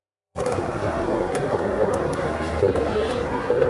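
The sound cuts out for about half a second, then a motorboat passing close by runs with a steady drone, and its wake sloshes against the hull of the fishing boat with scattered small knocks.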